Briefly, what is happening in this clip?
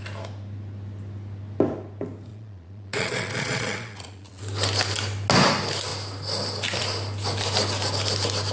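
A metal spoon scraping cake batter around a metal springform pan.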